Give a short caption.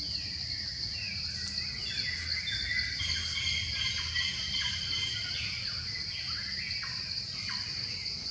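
A steady, high-pitched drone of insects runs throughout.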